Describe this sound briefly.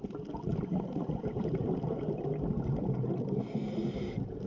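Scuba regulator breathing heard underwater: a steady low bubbling rumble of exhaled air.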